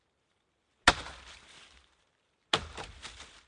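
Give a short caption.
Hatchet chopping a dry, dead ash limb.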